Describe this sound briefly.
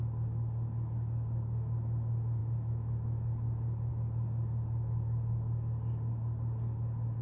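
A steady low hum, with a few faint clicks and rustles as a banana is handled and peeled.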